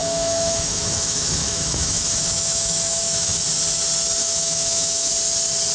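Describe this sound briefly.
DATRON Neo CNC milling machine finishing a metal gear selector shank in simultaneous 4th-axis milling: a steady high hiss from the spindle and cutting.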